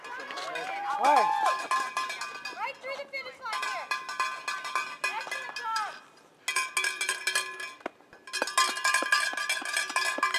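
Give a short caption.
A bell shaken rapidly and continuously.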